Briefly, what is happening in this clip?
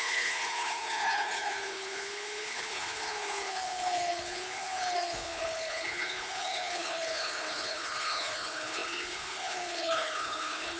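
Handheld electric router with a quarter-inch bit cutting a 5 mm deep groove along a wooden board. Its motor whine dips and wavers in pitch as the bit takes the load.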